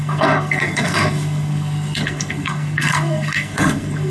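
Hands handling plastic reagent bottles, a plastic bag and tubing: scattered light clicks and rustles, with one sharp plastic click near the end. A steady low hum runs underneath.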